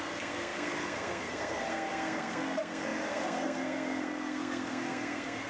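Steady street traffic noise: the hum of vehicle engines, rising and falling slowly, with a brief knock about two and a half seconds in.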